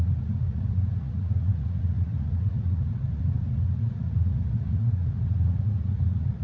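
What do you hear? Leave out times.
A steady low motor hum.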